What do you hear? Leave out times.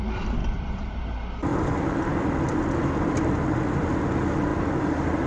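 Dashcam audio of a car driving on a highway: steady road and engine noise heard from inside the cabin.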